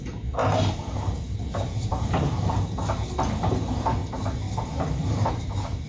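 Mystic Smokers hand-cranked door band roller bending 1/4-inch-thick, 2-inch-wide steel flat bar: one sharper metal clank just under half a second in, then light, regular knocks, about three a second, as the crank is turned and the bar feeds through the rollers.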